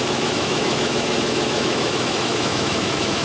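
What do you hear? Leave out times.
2002 Isuzu Rodeo's 3.2-litre V6 started up, catching almost at once.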